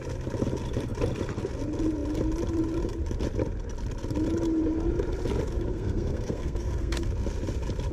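Electric scooter ridden off-road: the motor whines, its pitch wavering with speed, over a low rumble of wind and ride noise. There are a couple of sharp knocks from the scooter jolting over rough ground.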